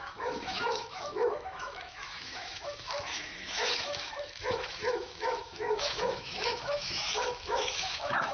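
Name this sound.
dog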